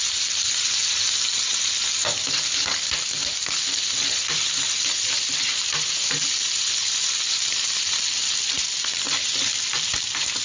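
Chopped onion sizzling in hot oil in a frying pan, with a metal spoon clicking and scraping against the pan as it stirs. The sound cuts out for a moment near the end.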